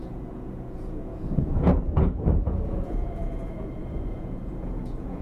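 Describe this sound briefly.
Electric train running, heard from inside a JR West 205-series motor car with MT64 traction motors and field-added excitation control: steady rumble of wheels on rail.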